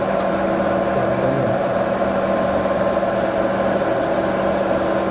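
Metal lathe running steadily with a constant hum while its tool bit cuts a groove into the spinning workpiece.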